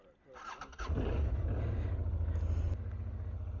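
2005 Honda Transalp 650's V-twin engine starting about a second in, running a little higher at first, then settling into a steady, evenly pulsing idle about a second before the end.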